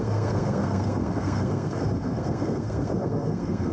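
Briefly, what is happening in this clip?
Jet ski engine running under way, its pitch climbing steadily as it picks up speed, with wind buffeting the microphone and water rushing past the hull.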